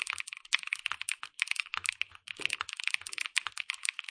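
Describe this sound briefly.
Fast, continuous typing on a Hibiki 65% mechanical keyboard with lubed Greenjacket linear switches, a polycarbonate plate, an aluminium top case and GMK Soyamilk keycaps, the keystrokes clacking in quick succession.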